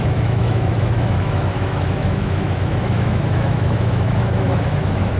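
Busy street-food market ambience dominated by a steady low mechanical hum, with a general wash of market noise over it.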